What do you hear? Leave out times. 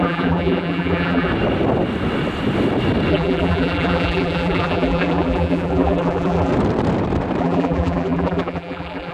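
Airbus A320 jet engines at takeoff thrust during the takeoff roll, a loud steady jet noise.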